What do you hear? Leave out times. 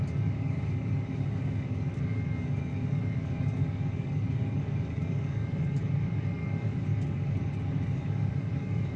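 Claas Axion 850 tractor's six-cylinder diesel engine running at a steady, even pitch under load, pulling a reversible plough through the soil.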